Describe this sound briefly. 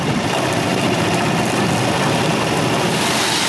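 Kawasaki Ninja 500 parallel-twin engine.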